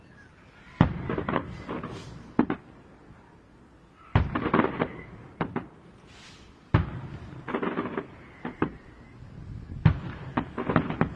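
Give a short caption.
Aerial firework shells bursting.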